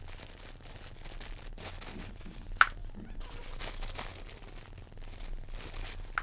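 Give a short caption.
Plastic packaging bags crinkling and rustling as small parts are unwrapped and handled, with a few sharp clicks.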